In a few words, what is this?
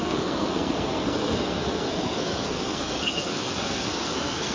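waterfall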